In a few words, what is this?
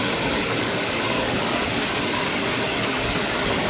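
background noise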